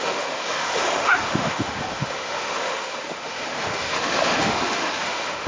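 Small surf washing onto a sandy shore, with wind on the microphone. About a second in, a Pekingese puppy gives one short, sharp bark at the waves.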